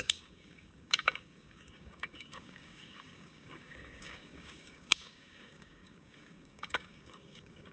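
Small dry twigs snapped by hand, a handful of sharp cracks, several in quick pairs, broken up as fuel for a Kelly kettle's fire.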